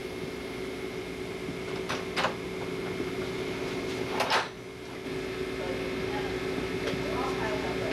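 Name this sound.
child singing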